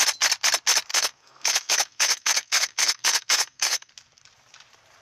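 Gas-blowback airsoft M14 rifle firing rapid shots, about four a second, in two strings with a short break a little over a second in; the firing stops about four seconds in.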